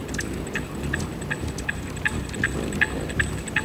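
Hovering hummingbirds: a steady low hum of wingbeats with a run of short high ticks, about three or four a second.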